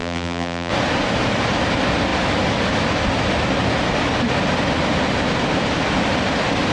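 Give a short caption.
Steady outdoor rushing noise, even and unbroken, with a couple of faint taps.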